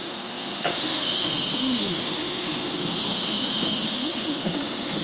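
Rainforest insect chorus: a steady, dense high buzzing with one thin high whine held above it. A single click a little over half a second in.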